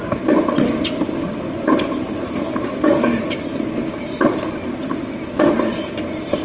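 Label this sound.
tennis ball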